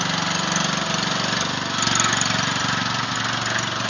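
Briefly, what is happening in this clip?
Small petrol engine of a Scorpion Mk.3 paintball mini tank running with a steady note.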